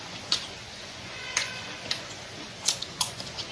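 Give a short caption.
Close-up eating sounds of a person eating by hand: scattered wet smacks and clicks of chewing and lips.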